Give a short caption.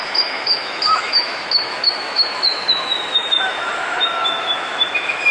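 Forest birds singing.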